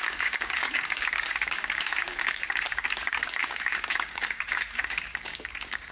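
An outdoor group of people clapping their hands in a sustained round of applause that thins out near the end.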